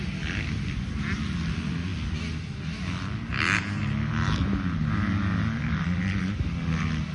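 Several motocross bike engines revving as the bikes race around a dirt track, their pitch rising and falling through throttle changes and gear shifts.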